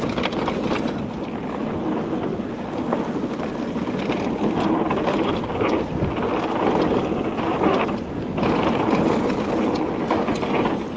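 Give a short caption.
Mountain bike riding down a dirt jump trail: a steady rush of tyre noise and wind on the action camera, with a few brief lulls as the wheels leave the ground over the jumps.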